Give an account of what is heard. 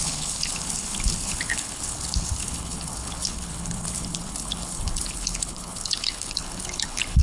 Sound effects > Objects / House appliances
Serving Champagne on Glass 3
Serving a full bottle of champagne in a glass. Can clearly make out the initial "gloob gloob" and afterwards the "fizz" of the bubbles.